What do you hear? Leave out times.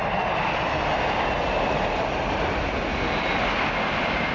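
Business jet landing and rolling out.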